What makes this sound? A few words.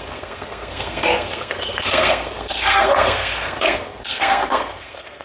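spatula stirring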